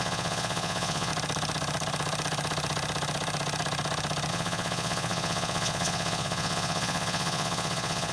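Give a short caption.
Wilesco D10 toy steam engine running steadily on solid-fuel-fired steam. Its small oscillating cylinder chuffs rapidly, and the flywheel and belt-driven governor whir, with a few light ticks. Its vibration rattles on the ceramic tile it sits on, which makes it sound louder.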